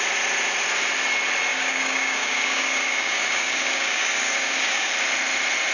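Well-drilling air compressor running steadily at full power: a loud, constant machine noise with a thin steady whine.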